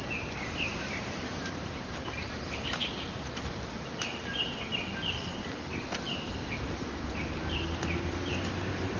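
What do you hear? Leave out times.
Birds chirping outdoors: many short, high calls come in quick clusters throughout.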